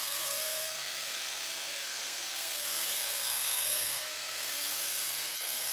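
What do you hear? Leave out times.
Angle grinder with an abrasive disc grinding the edge of a steel sheet.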